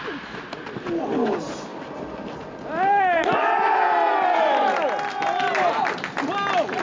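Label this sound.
baseball game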